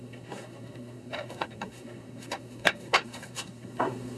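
Small clicks and knocks of concealed cabinet hinges being clipped onto their mounting plates as a walnut door is fitted, with two sharp snaps close together about three seconds in.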